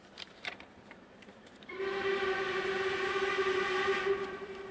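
Steam locomotive's whistle sounding one steady blast about two seconds in, held for a couple of seconds and then dying away. A few faint clicks come before it.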